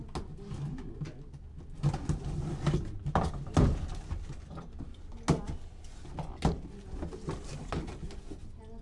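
Cardboard box being unpacked by hand: packaging rustling and scraping, with scattered knocks of parts and box against the desk. The loudest is a sharp knock about three and a half seconds in.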